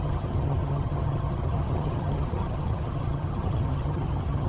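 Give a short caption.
Steady road and engine noise of a car at highway speed, heard from inside the cabin, an even rumble strongest in the low end.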